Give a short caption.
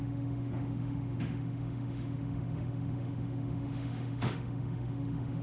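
Steady low machine hum running unchanged, with a few faint clicks and taps scattered through it.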